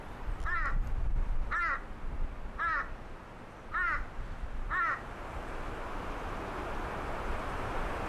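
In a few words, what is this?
bird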